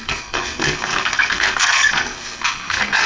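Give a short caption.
Irregular light taps and clicks over a steady background hiss, from long rubber modelling balloons being batted by hand.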